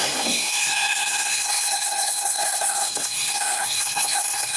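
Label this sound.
drill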